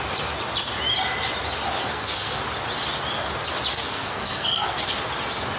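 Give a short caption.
A chorus of wild birds chirping and calling with many short, quick calls throughout, over a steady low background noise.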